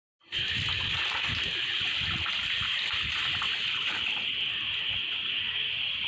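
Water running from an outside wall tap and splashing as hands are washed under it. The sound is steady and comes in after a brief dropout near the start.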